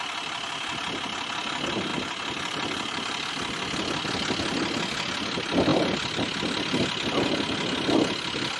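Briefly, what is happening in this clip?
Forest fire truck's engine idling steadily.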